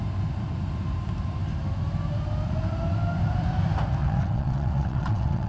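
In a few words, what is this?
jet engine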